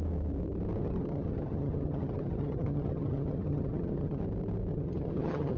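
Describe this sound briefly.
Rally car's engine running loud inside the stripped, roll-caged cabin, heard at close range, with the level swelling and easing as the throttle is worked, and a few sharp knocks.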